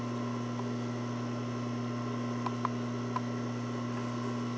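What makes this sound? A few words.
electrical hum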